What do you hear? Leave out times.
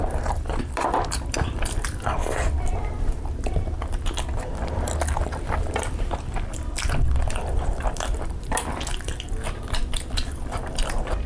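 Close-miked eating: two people chewing and biting meat off the bone in spicy curry, a steady run of wet mouth clicks and smacks.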